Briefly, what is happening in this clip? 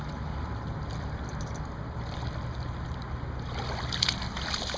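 Steady low outdoor rumble of wind on the microphone at the water's edge.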